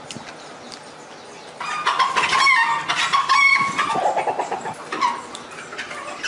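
Chicken clucking loudly, starting about one and a half seconds in, with a run of calls that tapers off over the next few seconds.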